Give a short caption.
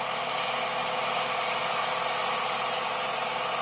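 International 1460 Axial-Flow combine running steadily while harvesting soybeans, with an even engine hum.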